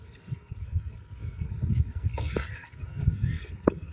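Crickets chirping in an even pulse, about two short high chirps a second, over a steady high insect whine, with a loud, uneven low rumble on the microphone.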